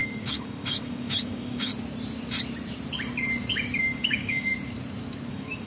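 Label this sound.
baby birds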